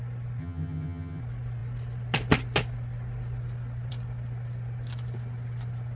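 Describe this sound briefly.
A hot glue gun set down on the craft table.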